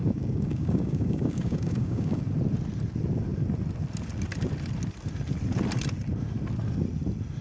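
Heavy wind buffeting on a helmet-mounted camera's microphone during a fast mountain-bike descent, over the rumble of knobby tyres on a dirt track. A few short clatters from the bike rattling over stones come around the middle.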